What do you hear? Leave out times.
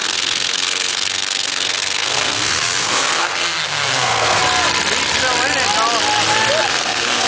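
Demolition derby compact cars' engines revving, their pitch rising and falling again and again as the cars push and ram in the mud, over the steady din of a large crowd.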